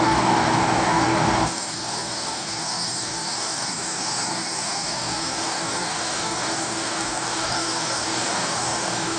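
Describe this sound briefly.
Diesel engine of a military heavy-haul tractor truck running steadily under load.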